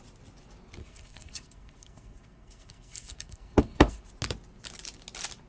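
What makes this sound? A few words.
plastic wrapper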